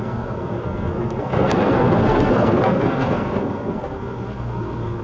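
A vehicle's steady low engine hum and road noise, swelling for a couple of seconds midway, with a few faint clicks.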